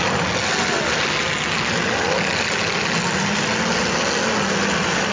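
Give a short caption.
Engines of several old full-size demolition derby cars running and revving as they push and ram one another.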